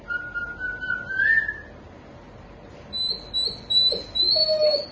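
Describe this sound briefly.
Golden retriever whining through its nose in high, whistle-like peeps: quick runs of short rising notes.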